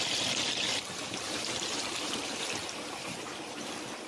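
Chopped onions sizzling in deep hot oil in a kazan, a steady hiss that drops in loudness about a second in.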